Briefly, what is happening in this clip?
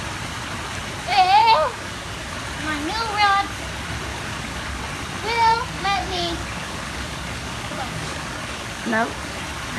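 Steady rushing of a rock waterfall spilling into a swimming pool.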